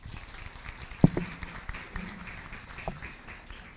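Audience applauding in a dense, even patter of clapping, with one sharp thump about a second in.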